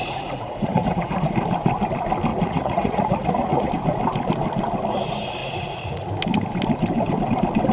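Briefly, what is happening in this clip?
A scuba diver breathing through a regulator, heard underwater through a GoPro housing.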